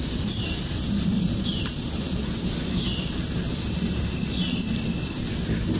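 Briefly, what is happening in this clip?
Insect chorus, a steady high-pitched trill.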